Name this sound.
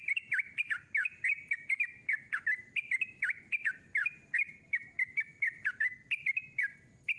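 bulbul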